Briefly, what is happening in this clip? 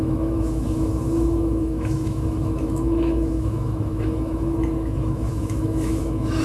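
A steady low hum with faint rubbing and scattered small clicks as a piece of cake is lifted and eaten.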